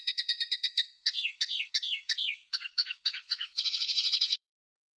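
Common linnet singing: a quick run of about ten rapid notes a second, then a series of downward-slurred notes, ending in a fast buzzy trill that stops abruptly about four and a half seconds in.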